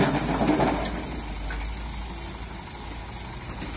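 Volvo EW145B wheeled excavator's diesel engine running steadily while a bucketload of earth and stones tips into a tractor trolley's metal bed, clattering loudly for about a second near the start.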